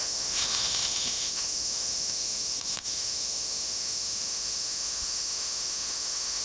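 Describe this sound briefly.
Steady, high-pitched chorus of insects in the surrounding woods.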